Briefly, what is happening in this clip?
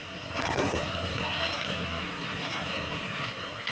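Steel spoon spreading minced mutton keema onto bread slices on a tawa.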